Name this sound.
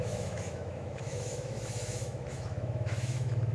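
engine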